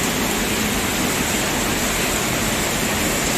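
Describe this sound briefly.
Heavy rain pouring down, an even, unbroken hiss.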